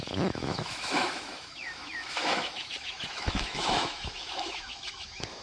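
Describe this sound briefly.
Outdoor pond ambience: birds chirping now and then over irregular water splashing from a person wading and groping through shallow water.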